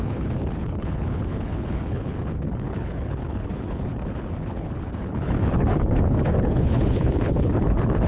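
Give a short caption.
Ford Bronco Raptor driving on a dirt course, with wind buffeting the microphone.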